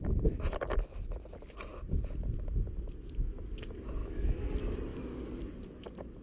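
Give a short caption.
Uneven low rumble of wind and handling noise on a handheld camera's microphone, with scattered clicks and scrapes.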